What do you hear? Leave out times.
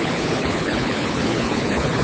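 Floodwater rushing in a fast torrent down a street: a loud, steady rushing noise.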